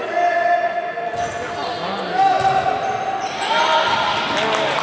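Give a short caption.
A basketball being dribbled on a sports-hall court, with players' and spectators' indistinct shouts and calls echoing through the hall.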